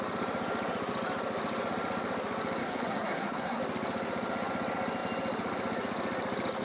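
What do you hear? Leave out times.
Small petrol engine running steadily at an even speed, the motor of the lure-coursing setup.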